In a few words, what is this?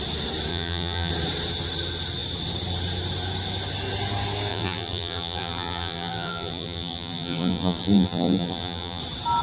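insect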